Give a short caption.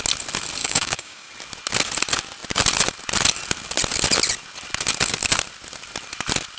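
Plastic wrapping crinkling and rustling in uneven bursts as HO scale model passenger cars are slid out of their plastic sleeves, with small clicks as the cars are handled.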